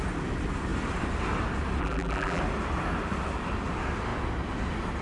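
Freight train of covered hopper cars rolling past, a steady rumble of steel wheels on the rails.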